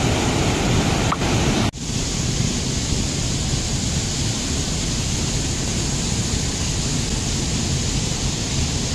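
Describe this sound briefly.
Waterfall and rocky stream rushing over boulders: a steady wash of water noise whose tone changes abruptly a few times between shots.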